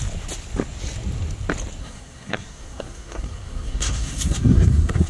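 Footsteps on loose rock riprap: irregular clacks and scrapes of shoes on stones, about one or two a second, over a steady low rumble.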